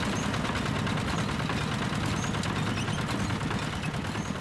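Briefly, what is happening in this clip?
Engine of a water pump running steadily, with a rapid, even knocking beat.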